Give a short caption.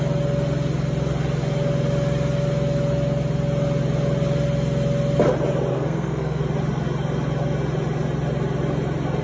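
Steady hum of a rotary tile-cleaning tool and its hose-fed extraction system running.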